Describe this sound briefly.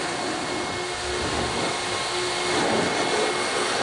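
Handheld electric car-drying blower (an air chamois) running, blowing water off the car body: a steady rush of air over a constant motor whine. The air noise swells and eases slightly as the nozzle is swept.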